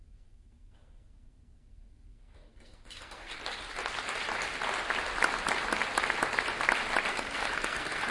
inside the ranga shankar theatre during the attakkalari festival - here: applaus after a performance
international city scapes - social ambiences, art spaces and topographic field recordings
Bengaluru, Karnataka, India, 15 February 2011